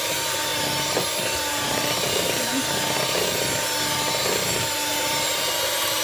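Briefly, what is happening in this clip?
Electric hand mixer running steadily, its beaters whirring through thick cake batter to beat it lump-free. A steady motor whine.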